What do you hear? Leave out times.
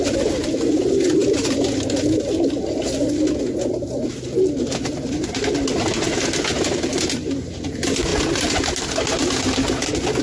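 A flock of Pakistani and Indian high flyer pigeons cooing continuously in a small room, many low, overlapping coos.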